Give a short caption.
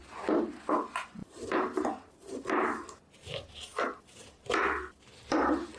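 Knife cutting fresh fruit on a cutting board.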